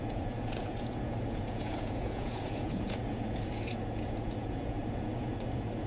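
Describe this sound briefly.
Air conditioner and electric fan running with a steady whoosh of moving air, with a few faint clicks.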